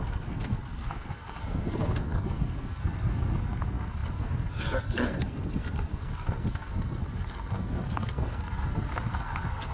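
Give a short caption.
Steady wind buffeting a bike-mounted camera's microphone as a bicycle rides along a rough dirt double-track, with a constant low rumble.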